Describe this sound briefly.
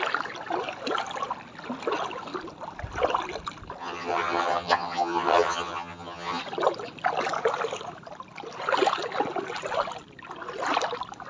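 Footsteps wading through shallow seawater.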